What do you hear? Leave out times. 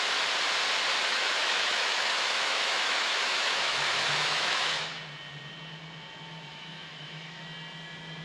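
English Electric Lightning's Rolls-Royce Avon engine start.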